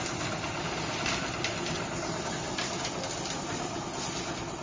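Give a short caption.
Engine-driven drum concrete mixer running steadily while its tipped drum turns and discharges wet concrete.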